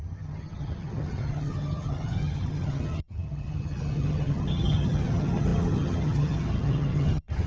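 Busy roadside street ambience: traffic rumble and a babble of nearby voices. The sound cuts out briefly three times, where separate shots are joined.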